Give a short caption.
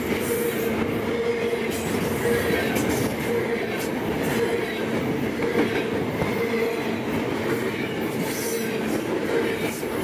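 Freight train cars rolling past close by: a steady loud rumble and rattle of wheels on the rails, with a held squeal and irregular clanks and clicks throughout.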